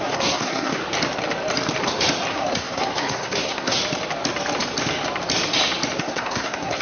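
Running model of Henry Ford's Kitchen Sink Engine, a single-cylinder gasoline engine, chugging with a rapid, irregular run of knocks and clicks.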